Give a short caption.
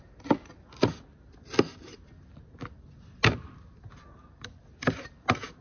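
Cleaver chopping bell peppers and onions on a wooden cutting board.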